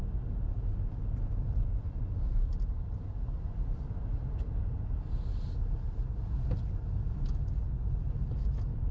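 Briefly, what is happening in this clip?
Car engine and road noise heard from inside the cabin.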